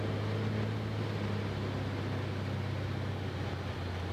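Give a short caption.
Cessna R172K Hawk XP's six-cylinder Continental engine and propeller droning inside the cabin on landing approach, the pitch stepping up and down several times as power is changed.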